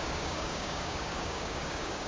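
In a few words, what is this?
ambience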